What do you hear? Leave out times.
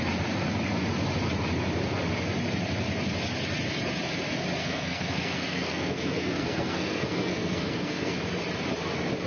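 Twin ALCO WDM-3D diesel-electric locomotives pull away close by under power.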